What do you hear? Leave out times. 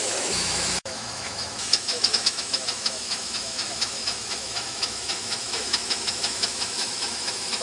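Live-steam model of a Great Northern S-2 locomotive (Aster, gauge 1) running past with a fast, even beat of exhaust chuffs over a steady hiss of steam.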